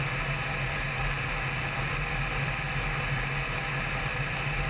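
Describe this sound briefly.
Honda CBR600 sport bike's inline-four engine running steadily at cruising speed, mixed with steady wind and road noise from riding at speed, with no change in engine pitch.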